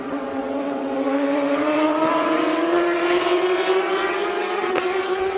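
Racing sport motorcycles running at high revs, their engine note climbing slowly and steadily in pitch as the bikes accelerate.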